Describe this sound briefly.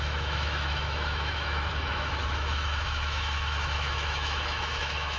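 Ford TW-20 tractor's six-cylinder turbo diesel engine running steadily under load as it pulls a set of Cambridge rolls across the seedbed.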